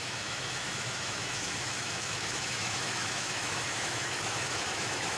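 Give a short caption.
Three banking diesel-electric locomotives (48s34, 602 and 442s5) pushing a loaded grain train up a grade, their engines working under load. Rolling grain wagons come first.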